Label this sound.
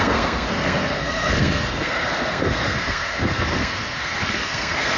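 train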